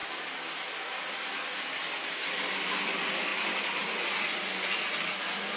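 HO gauge Mehano Thalys model train running around its track: a steady whirring hiss of the small electric motor and the wheels on the rails, a little louder from about two and a half seconds in.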